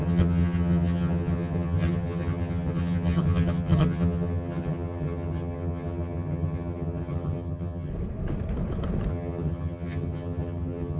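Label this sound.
wind noise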